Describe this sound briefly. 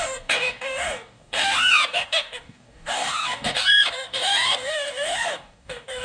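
Squeaky toy chicken squeaking over and over as a puppy bites and chews it.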